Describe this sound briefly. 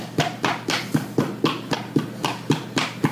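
Typing on a computer keyboard.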